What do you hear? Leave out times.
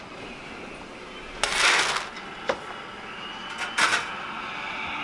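Pieces of hard candy clattering: groups of sharp clicks.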